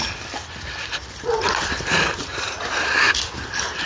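Boxer dogs jumping and scuffling as they play with a balloon, with a few short bumps as it is batted about.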